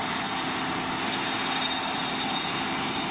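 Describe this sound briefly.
Deutz-Fahr 5690 HTS combine harvester running steadily under load while harvesting spring barley: engine and threshing machinery together, with a thin, steady high whine over a deep hum.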